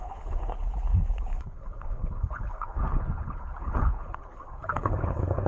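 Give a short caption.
Muffled underwater sound from a camera in a waterproof housing: water gurgling and sloshing, with irregular low thumps and swishes as swimmers move through the water.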